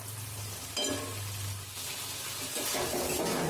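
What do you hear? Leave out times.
Roasted potatoes going into a metal kadai of frying masala.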